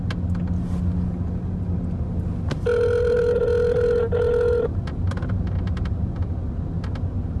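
Telephone ringback tone heard through a cell phone's speaker as an outgoing call rings: one steady ring about two seconds long, starting about three seconds in.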